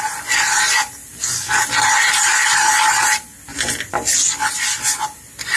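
Wooden spatula scraping and rubbing across a nonstick kadai, stirring cumin seeds and chilli powder through hot oil, in repeated strokes with short pauses between them.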